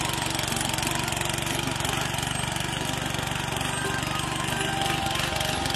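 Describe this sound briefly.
Small air-cooled petrol engine of a walk-behind power tiller running steadily at working speed with a fast, even pulse, its rotary tines churning soil.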